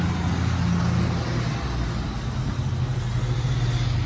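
A steady low mechanical hum, its pitch shifting slightly about a second in.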